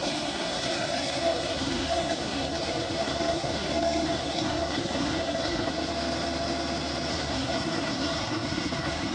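New Holland Workmaster 45 tractor's diesel engine running steadily while it powers a tractor-mounted strawberry bug vacuum, with a constant whine over the drone.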